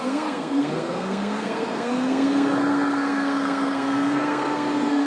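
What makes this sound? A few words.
sound effect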